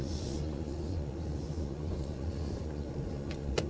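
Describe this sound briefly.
Car engine and road noise heard from inside the cabin while driving slowly, a steady low hum with scattered light clicks and rattles.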